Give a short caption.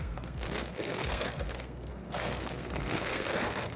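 Foil snack bags crinkling and crackling in several bursts as cheese crisps are shaken out of them into a stainless steel pot and the empty bags are crumpled.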